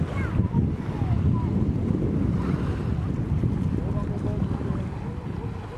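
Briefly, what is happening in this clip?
Wind buffeting the microphone, a heavy low gusting rumble that comes up suddenly and stays strong, over the wash of small waves at the shoreline.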